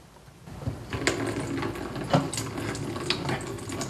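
A stainless steel pot's lid rattling and clinking against the rim as the pot is tilted, with watery tomato juice starting to pour into a plastic pitcher about a second in.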